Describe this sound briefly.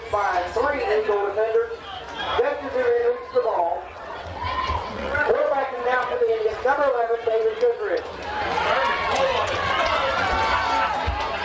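Indistinct public-address voice over outdoor stadium loudspeakers, in phrases with pauses, over a general hubbub.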